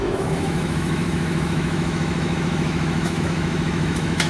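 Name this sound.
counting machine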